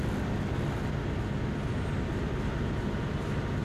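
Diesel-electric freight locomotive approaching with its engine running, a steady low rumble with no change in level.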